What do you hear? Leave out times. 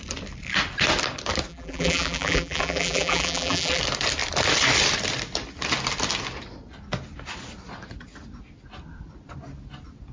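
Thin plastic packaging film crinkling and crackling as a laptop is slid out of it.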